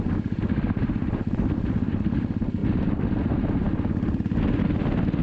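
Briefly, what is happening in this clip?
Royal Enfield motorcycle's single-cylinder engine running steadily under way, a fast, even beat of exhaust pulses.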